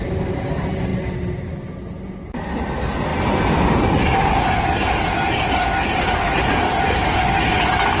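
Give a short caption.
LNER Hitachi Azuma train pulling out, its traction equipment whining in several tones that rise slowly as it gathers speed.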